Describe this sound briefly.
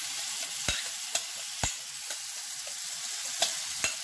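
Marinated chicken sizzling in a hot pan of fried onion-tomato masala.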